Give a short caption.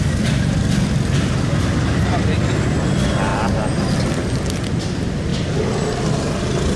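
Roadside traffic noise, a steady low rumble of passing vehicles, with indistinct voices in the background.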